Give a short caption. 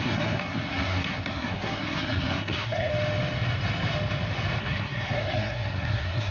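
Freight train of white bulk-powder hopper wagons rolling past close by, a steady rumble with the wheels clattering over the rail joints.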